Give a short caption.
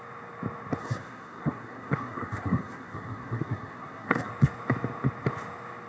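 Irregular light clicks and taps from drawing line segments on a computer, over a steady faint electrical hum.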